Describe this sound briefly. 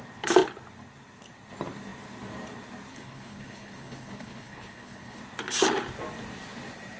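Hot cast-lead ingots being quenched in a plastic bucket of water, clinking against one another and the bucket as they go in and are handled with tongs.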